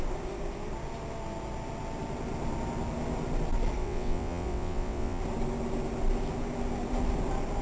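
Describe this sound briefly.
Solaris Urbino 8.6 city bus heard from inside the passenger cabin while driving: a low engine and road rumble with a steady drivetrain whine of several tones that climbs slightly in pitch.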